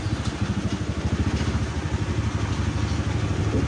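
Small motorcycle engine idling with a steady low putter as the bike rolls slowly to a stop.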